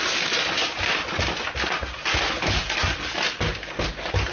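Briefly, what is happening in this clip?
Hands pressing and stretching yeast dough flat on baking paper: the paper crinkles and crackles in many small clicks.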